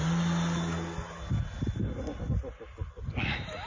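Nose motor and propeller of a radio-controlled scale model glider running with a steady hum as it is hand-launched. The hum gives way after about a second and a half to irregular low thumps on the microphone, while a thin high whine carries on to the end.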